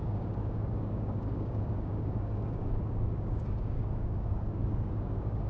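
Steady low rumbling outdoor background noise with no clear rhythm, and a faint short high chirp about halfway through.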